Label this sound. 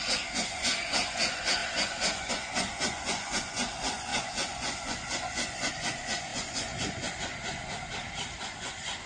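steam locomotive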